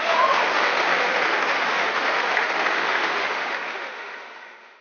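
Audience applauding at the end of a concert-band piece, steady and loud, then fading away over the last second or two.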